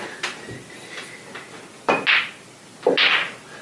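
Pool balls clicking on a table: a few faint taps, then two sharp clicks about a second apart, near the middle and towards the end.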